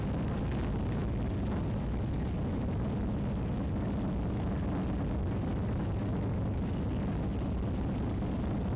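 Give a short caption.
Buell motorcycle engine running loud and steady at low street speed, a continuous low drone.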